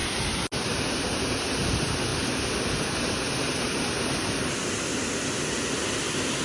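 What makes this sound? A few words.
waterfall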